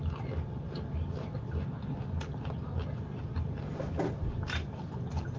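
A person chewing a mouthful of okra, with small mouth clicks over a steady low hum. A sharp knock about four seconds in is the loudest sound, followed by a couple of lighter clicks.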